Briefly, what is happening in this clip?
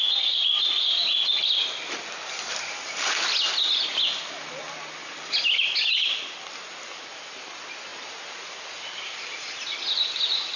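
Birds calling in bursts of high chirping.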